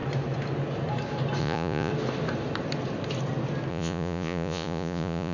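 Silicone spatula scraping sautéed onion out of a stainless steel bowl into a pot, with light scattered scrapes and clinks of the bowl rim on the pot, over a steady low hum.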